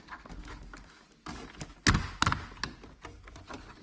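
Light taps and clicks of cable plugs being handled and screwed tight onto the back of a Lowrance Elite FS9 fishfinder, with two sharper clicks a little past halfway.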